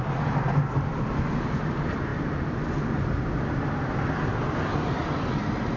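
Steady cabin noise of a car on the road: a constant low engine hum under a broad rumble.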